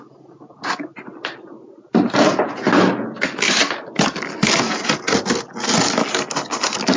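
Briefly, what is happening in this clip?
Cardboard collection box being opened and handled, rustling and scraping.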